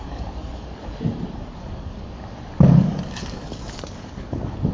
tauwetter at friedrichstraße station
after eight weeks of frost, snow in berlin is finally melting. large amounts of frozen matter have clustered to the rim of the roof of Friedrichstraße station and may fall down at any time. the local firebrigade has set out to climb public buildings and shovel it down to the ground. here we have the deep humming sound of the floes crashing onto the street...
Deutschland, European Union